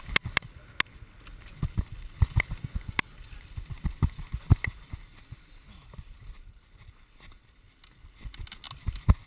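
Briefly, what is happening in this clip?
Santa Cruz Nomad mountain bike clattering and rattling over a rough, stony dirt singletrack on a fast descent.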